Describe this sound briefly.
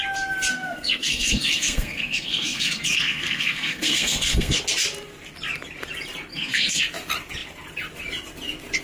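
Budgerigars and cockatiels flapping their wings and chattering in irregular bursts.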